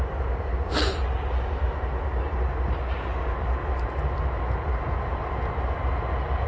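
Norfolk Southern GE diesel locomotives rumbling low and steady as the train creeps slowly into the yard, with a short hiss about a second in.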